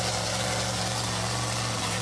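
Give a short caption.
Lifted mud truck's engine running at a steady low pitch as the truck crawls through a deep mud pit on paddle tires.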